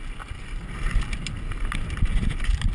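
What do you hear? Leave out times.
Mountain bike riding down a dirt and gravel trail, heard from a camera mounted on the rider: a steady low rumble of tyres and wind on the microphone, broken by sharp knocks and clatter as the bike hits bumps and lands jumps, several of them loud.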